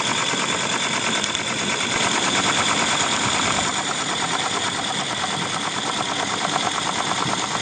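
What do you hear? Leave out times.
Mamod Quarry live steam locomotive running in steam with its driving wheels spinning freely on blocks, its cylinders exhausting in a fast, even chuffing over a steady hiss.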